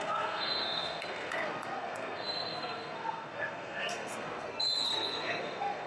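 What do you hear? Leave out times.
Busy wrestling hall: shrill referee whistle blasts again and again.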